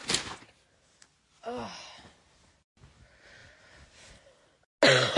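A woman's heavy, breathy sighs and exhalations during an asthma flare-up. There is a breath at the start, a short hum about one and a half seconds in, faint breathing, then a loud breathy burst near the end.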